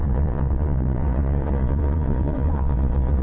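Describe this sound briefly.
Heavy, steady low rumble at the camera's microphone. A racing vehicle's engine is heard: its pitch wavers.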